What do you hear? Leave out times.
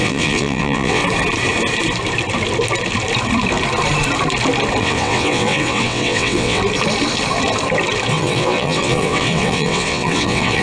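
Scuba diving heard underwater: a steady muffled wash of water, with louder bubbling surges a few times as divers breathe out through their regulators.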